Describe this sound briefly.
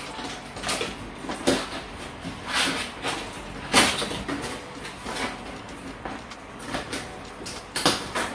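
Cardboard packaging sliding and scraping as an inner box is pulled up out of an outer carton, in irregular rustling strokes with a few sharper scrapes.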